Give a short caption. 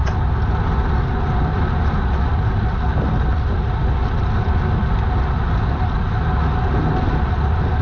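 Steady wind rumble on a GoPro Hero 8's microphone from riding a bicycle, mixed with the hiss of tyres rolling on asphalt.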